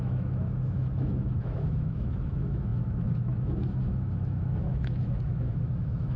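Fishing boat's engine running with a steady low hum, under wind and sea noise.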